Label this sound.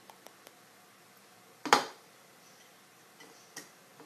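plate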